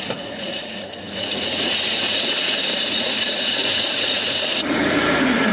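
Blender-type food processor grinding shelled pistachios into powder. The motor noise builds over the first two seconds and holds steady, then stops suddenly near the end, leaving a falling whine as the blade spins down.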